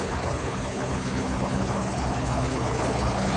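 Electric fan motor humming steadily, with a soft rush of moving air.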